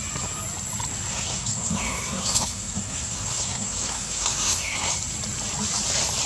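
Monkey calls: two short, bleat-like cries, about two seconds in and again near five seconds, over a steady high-pitched background hum.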